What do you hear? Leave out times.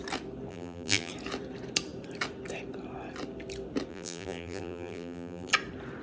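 Close-miked biting and chewing of a crunchy baby dill pickle: irregular crisp crunches and wet mouth sounds. A faint steady hum runs underneath.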